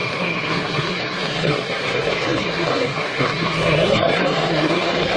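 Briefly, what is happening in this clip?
Electric hand mixer running at a steady speed, its beaters whisking madeleine batter in a bowl: an even motor whine with a thin high tone held at one pitch.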